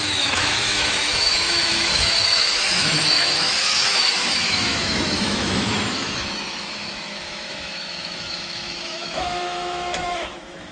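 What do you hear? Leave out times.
Angle grinder with a hoof-trimming disc running and cutting into a cow's hoof: a steady high whine over grinding noise.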